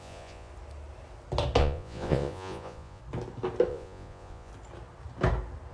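Handling noise from a smartphone being moved about, with a run of dull knocks and thumps about one and a half seconds in and another near the end.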